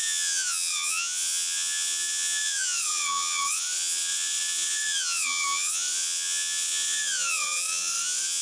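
High-speed electric rotary tool whining, its bit boring into a wooden ring. The pitch sags four times, roughly every two seconds, as the bit bites into the wood under load, and climbs back as it frees.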